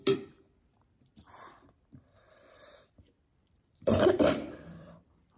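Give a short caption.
A person chewing and eating spicy noodles and fried egg.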